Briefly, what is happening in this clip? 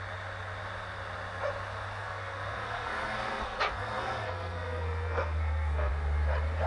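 GAZ-63 army truck's six-cylinder side-valve petrol engine running as the truck drives through snow.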